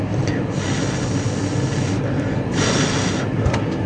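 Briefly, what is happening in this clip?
A person breathing out in two long hissing breaths.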